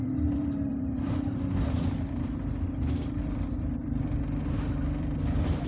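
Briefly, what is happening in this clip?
Single-deck bus engine running under way, heard from inside the rear of the cabin.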